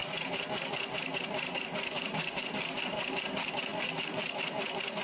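Sugarcane peeling machine running with a fast, even rattle, several beats a second, as its rotating scraper head strips the rind from a cane stalk being fed through.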